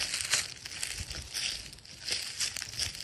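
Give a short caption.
Dry fallen leaves and grass crunching and rustling underfoot in irregular crinkly bursts.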